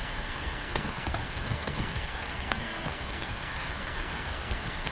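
Computer keyboard being typed on: faint, irregular keystroke clicks as a terminal command is entered.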